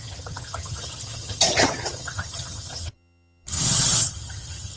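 A kachori deep-frying in hot oil in a kadai: a faint, steady sizzle. About three seconds in, the sound cuts out completely for half a second and comes back with a brief, louder hiss.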